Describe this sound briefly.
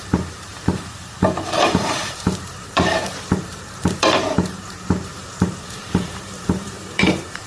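Wooden spatula pressing pav buns on a hot tawa.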